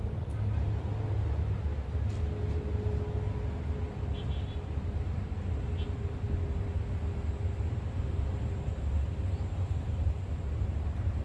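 Wind buffeting the microphone, a steady low rumble, with a few brief high chirps near the middle.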